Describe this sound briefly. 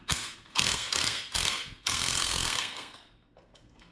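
Tools and steel leaves clanking as a truck leaf spring pack is taken apart at its centre.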